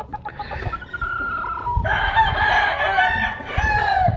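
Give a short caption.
Gamecock roosters crowing.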